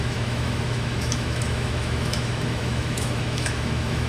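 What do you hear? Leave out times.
Steady low hum of an industrial sewing machine's motor running without stitching.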